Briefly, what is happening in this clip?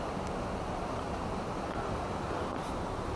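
Steady rushing noise of sewage-plant aeration tanks, their surfaces churning with air bubbling up from below, mixed with wind on the microphone.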